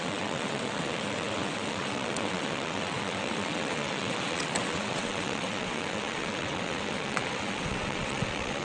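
Steady rush of the River Spey running fast over rocks, with a couple of faint ticks.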